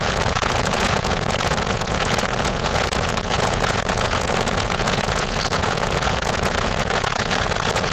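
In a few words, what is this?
car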